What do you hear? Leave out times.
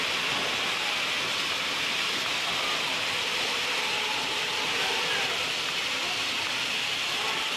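Clay-crushing machines running under load with a steady, even noise, fed with broken dried clay.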